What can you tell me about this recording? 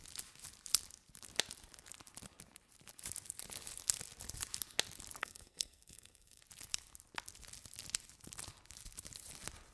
Sound effects > Objects / House appliances
Sound of a small fireplace/hearth. Fire just started in a not too big room. Created as foley for a podcast about a medieval story. Recorded by a Zoom H6 in a medium size room with lots of different kinds of paper and bubble plastic. Nice and cosy fire. Enjoy :-)